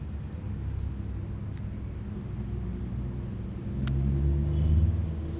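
Low rumble of wind buffeting the microphone, under the steady hum of an engine passing by that swells about three and a half seconds in, with a single sharp click just before.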